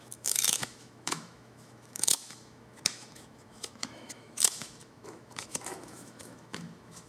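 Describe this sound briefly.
Glossy hockey trading cards handled by hand, sliding against each other and being peeled apart where they stick together: irregular crisp swishes and snaps.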